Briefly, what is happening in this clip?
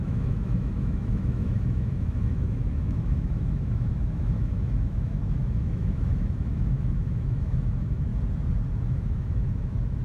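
Steady low rumble of a car driving along a highway, heard from inside the cabin: tyre and engine noise.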